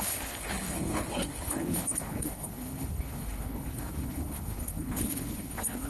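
Miniature schnauzer puppy making low, wavering whiny vocal noises while it plays with a stick.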